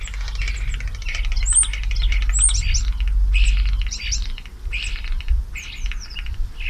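Common starlings calling: a steady run of chattering, rasping notes mixed with short whistles, some sliding up high.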